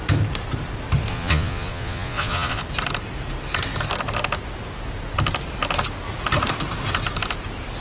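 Hex screwdriver turning a small hex bolt into a mounting block on an aluminium extrusion frame: a few separate metallic clicks, then several short runs of rapid clicking as the driver is turned and reset.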